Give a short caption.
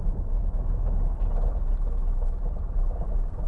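Mercedes-Benz Atego truck's diesel engine and road noise heard from inside the cab while driving, a steady low rumble.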